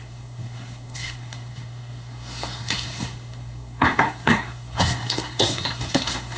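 Kitchenware clattering: utensils and dishes knocking and clinking, faint at first, then a quick run of about eight sharp knocks in the second half. A steady low hum lies beneath.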